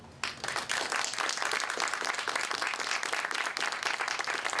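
Audience applauding: many hands clapping break out suddenly about half a second in and keep going densely.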